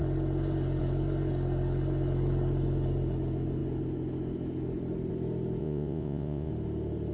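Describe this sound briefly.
BMW M2's turbocharged straight-six starting up through a Scorpion 80 mm turbo-back exhaust with a decat downpipe: a quick flare of revs as it fires.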